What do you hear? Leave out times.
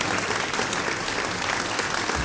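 Concert audience applauding steadily: dense, even clapping from a hall full of people.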